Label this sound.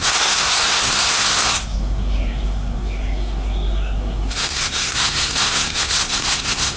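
plastic bag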